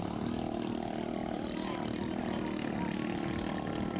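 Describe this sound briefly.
Small racing boat's underbone motorcycle engine driving a long-shaft propeller, running at speed with a steady, high drone.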